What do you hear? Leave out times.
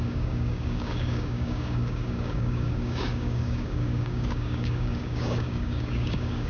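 A steady low mechanical hum.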